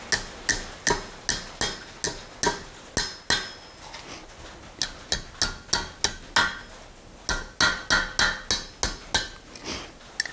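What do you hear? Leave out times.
Hand hammer striking a red-hot steel bar over the anvil horn, bending it into a hook.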